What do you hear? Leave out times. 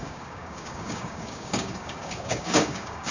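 Razor blade cutting through a corrugated cardboard box: short, irregular scratchy slicing strokes.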